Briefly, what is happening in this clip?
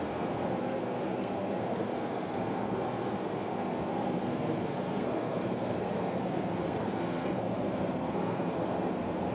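Steady road noise of a car cruising on an expressway, heard from inside the cabin: tyre rumble and a low engine and drivetrain hum.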